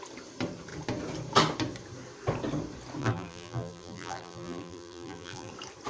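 Wooden spoon stirring thick béchamel sauce in a stainless steel saucepan: wet sloshing and scraping, with irregular knocks of the spoon against the pan, the loudest about one and a half seconds in.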